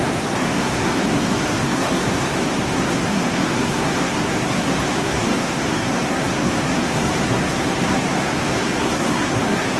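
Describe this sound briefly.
Debris flow of mud, water and stones surging down a gully in loose moraine: a steady, loud rushing noise.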